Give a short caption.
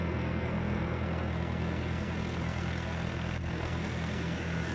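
Bobcat S590 skid steer's diesel engine running steadily.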